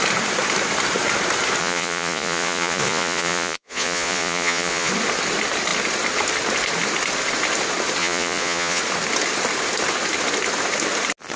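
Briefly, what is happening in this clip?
Steady heavy rain pattering on grass, leaves and a wet concrete lane, as an even hiss broken off by several abrupt cuts.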